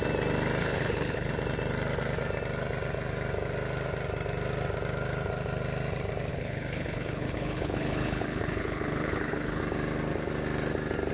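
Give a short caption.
Small Honda petrol engine running steadily, driving an air blower that pumps aeration air through hoses to fish ponds.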